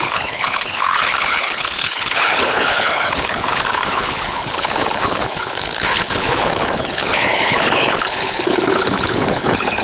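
Busy clatter of knocks, taps and scrapes from hand-tool work on bamboo, with many short sharp hits.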